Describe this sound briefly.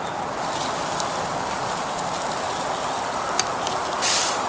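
Hot water pouring steadily from a small camping kettle into an instant udon cup.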